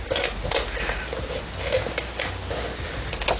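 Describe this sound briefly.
Poultry shears cutting through a raw turkey's rib bones to remove the backbone: about a dozen sharp, irregular snaps and clicks.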